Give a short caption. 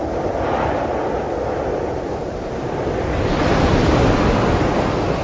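Sea surf breaking on a beach.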